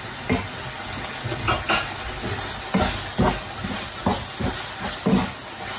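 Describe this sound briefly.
Fish balls and sliced red chilli sizzling in oil in a non-stick frying pan as a wooden spatula stirs them.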